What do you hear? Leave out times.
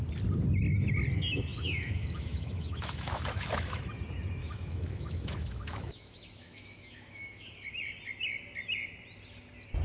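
Shallow river water splashing and sloshing as a man wades and jabs a bamboo fishing spear among water hyacinth, with several sharp knocks.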